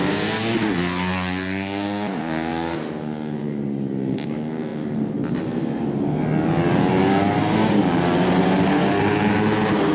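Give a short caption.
Road-race underbone motorcycles, among them a Suzuki bebek, revving hard as they pass. The engine pitch climbs and falls again and again through the gear changes.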